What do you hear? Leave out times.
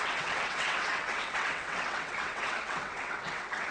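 Audience applauding.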